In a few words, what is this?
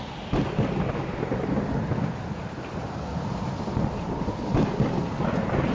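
thunderstorm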